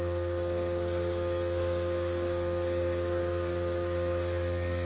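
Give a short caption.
Vibratory stress relief exciter, an electric motor with an adjustable eccentric weight clamped to a welded steel plate, running at constant speed. It makes a steady, even hum with a bright steady tone above it as it shakes the weldment to relieve welding stress.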